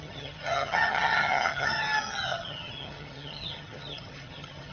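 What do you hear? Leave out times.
Roosters crowing.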